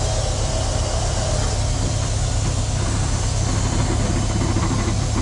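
Kenworth semi-truck's diesel engine idling steadily, with a constant hiss over it.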